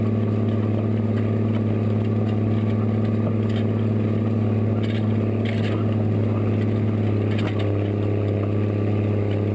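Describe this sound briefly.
Steiger tractor's diesel engine pulling a chisel plow.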